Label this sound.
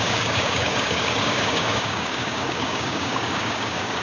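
stream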